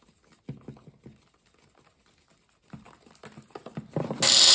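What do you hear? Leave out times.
Bench belt sander running, its abrasive belt grinding the wooden handle scales of a knife.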